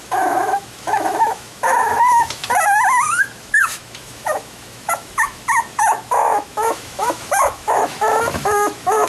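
Young Shetland Sheepdog puppies whining and yipping in a string of short, high-pitched calls, with a longer rising whine about two and a half seconds in.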